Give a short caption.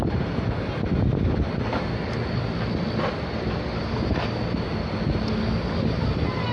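Outdoor ambience: wind rumbling on the microphone in gusts over a steady low engine hum.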